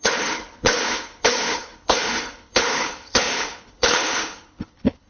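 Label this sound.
air pistol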